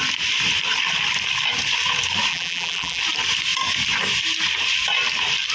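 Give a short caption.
Chopped onion, garlic and spices frying until browned in a metal pot, sizzling steadily while a spoon stirs and scrapes them across the pot's bottom.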